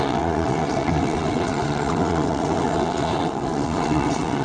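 Steady loud din of an arena crowd around a fight cage, many voices blurred into one continuous roar with no single voice standing out.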